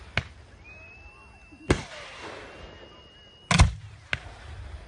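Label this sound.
fireworks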